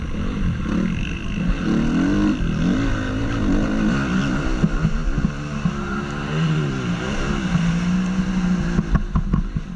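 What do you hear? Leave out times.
2014 Honda CRF 250's single-cylinder four-stroke engine at race throttle, its revs climbing and dropping again and again, with brief dips where the throttle is shut off.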